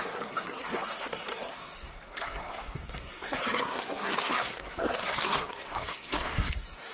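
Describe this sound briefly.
Wind rumbling on the microphone over the splash and rush of shallow river water, coming in uneven bursts.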